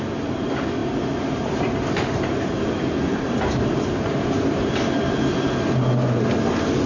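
High-frequency PVC film welding machine humming steadily while film is handled at its welding die, with several light clicks and knocks and a louder low buzz for about half a second near the end.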